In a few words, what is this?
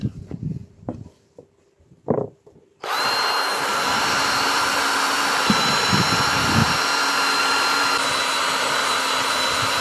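cordless drill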